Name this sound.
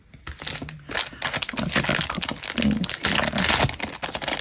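plastic bag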